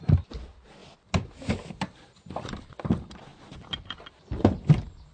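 Rear bench seats and headrests of a Mercedes estate car being folded down and handled inside the cabin: a string of irregular clunks, clicks and knocks of seat latches, backrests and headrest posts, the loudest near the end.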